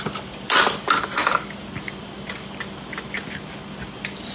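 Handling noises as a rubber walker tip is taken out of its box: a quick, loud cluster of clicks and crackles about a second in, then faint scattered taps and clicks.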